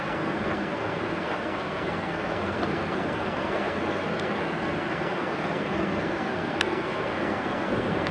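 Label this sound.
background noise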